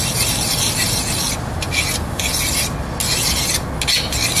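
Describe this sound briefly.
Fillet knife being sharpened on a hand-held sharpening rod: repeated rasping strokes of steel drawn along the rod.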